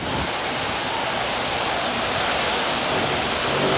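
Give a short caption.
Hurricane wind and heavy rain: a steady rush of wind whipping through palm trees with driving rain, swelling a little in gusts.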